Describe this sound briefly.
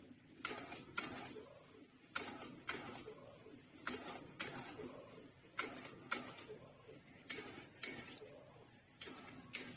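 Automatic face-mask machine with an ear-loop welding station running.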